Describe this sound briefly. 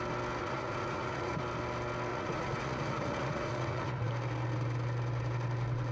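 Benchtop drill press running while its bit drills holes in a steel cross member. The motor hum is steady.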